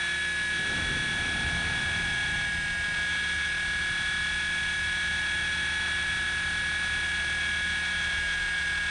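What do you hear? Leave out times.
Electric motor and rotor of a KDS 450-class RC helicopter in flight, heard from on board: a steady high whine over a low rotor hum, with small shifts in pitch.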